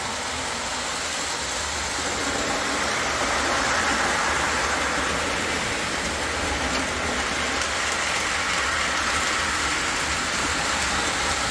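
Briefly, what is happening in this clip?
Model train rolling along layout track with a continuous rolling rumble and wheel clatter.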